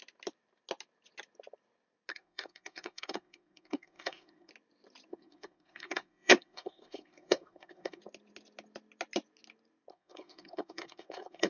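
Irregular small clicks and taps of wire ends being wrapped around the metal screw terminals of a switching power supply, with a screwdriver working the terminal screws near the end.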